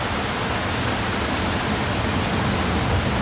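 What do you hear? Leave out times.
Heavy hurricane rain falling in a steady, even rush.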